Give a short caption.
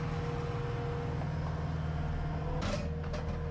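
Skid steer's diesel engine running steadily, heard from inside the operator's cab.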